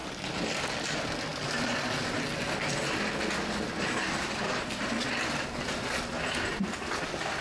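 A train running past, heard as a steady rumble with faint scattered clicks.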